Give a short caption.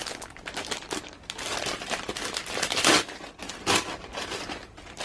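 Clear plastic poly bag crinkling and rustling as hands handle it and work it open.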